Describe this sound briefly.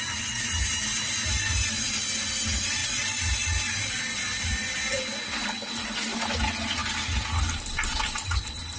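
Water pouring and splashing into the clear plastic drum of a Lego Technic washing machine as the filling bottle is tipped over it, a steady rushing splash with irregular low knocks from the mechanism underneath.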